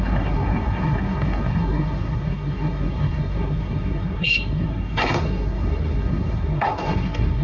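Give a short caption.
Yanmar ViO50-6A mini excavator's diesel engine running steadily while the boom, arm and bucket are worked.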